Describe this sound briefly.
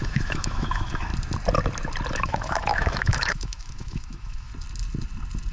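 Underwater sound on a rocky reef, heard through a diving camera: a dense, irregular crackle of short clicks over a low water rumble.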